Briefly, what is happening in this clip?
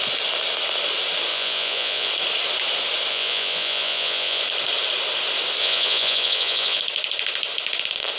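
Magenta Bat5 heterodyne bat detector output: a steady hiss broken by bursts of rapid clicks as passing bats' echolocation calls are brought down into hearing.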